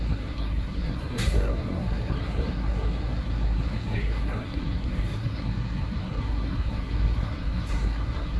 小港區正苓里, Kaohsiung City - Red Line (KMRT)
from Kaohsiung International Airport station to Siaogang station
Kaohsiung City, Taiwan